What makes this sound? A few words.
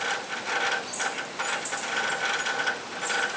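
bird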